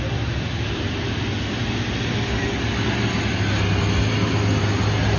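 Large intercity bus's diesel engine running under power as the bus approaches and passes close by, a steady low hum that grows gradually louder.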